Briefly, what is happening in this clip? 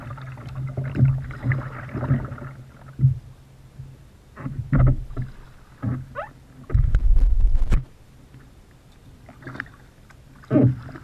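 Kayak paddling.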